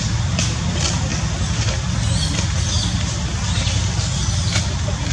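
Steady outdoor background noise with a low rumble, broken by a few faint, sharp crackles spaced irregularly about a second apart.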